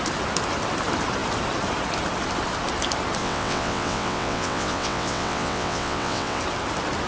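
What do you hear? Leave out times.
Steady rain, an even hiss with scattered small drop ticks.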